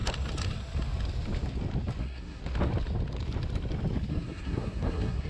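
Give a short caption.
Wind rumbling on the microphone of a bike-mounted camera, over a cyclocross bike's tyres and frame rattling on a rough dirt trail.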